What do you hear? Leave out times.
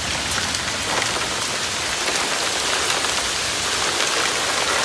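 Heavy rain pouring steadily.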